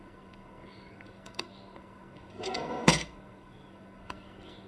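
Metal knife and cake server scraping and clinking against a ceramic plate as a slice of set pudding is cut free and lifted: a few light clicks, then a short scrape about two and a half seconds in ending in a sharp clack. A steady low hum runs underneath.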